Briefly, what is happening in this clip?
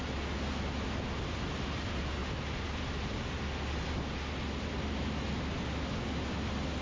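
A combine harvester and a grain-cart tractor running steadily in a corn field while the combine's unloading auger fills the cart, heard as a constant loud machinery noise.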